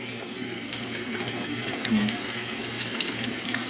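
Steady, even rush of water with a faint low hum beneath it.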